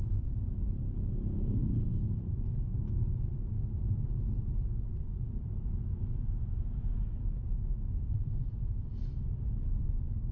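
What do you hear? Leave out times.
Cabin noise of a 2006 BMW 630i on the move: a steady low rumble of tyres and engine.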